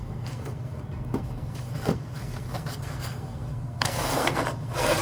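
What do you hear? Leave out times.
Bundle of insulated electrical wires being pushed through a drilled hole in a school bus wall: light clicks and knocks.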